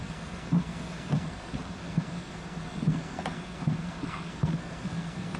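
A series of short clicks at fairly even spacing, roughly one every three-quarters of a second, over a steady low hum.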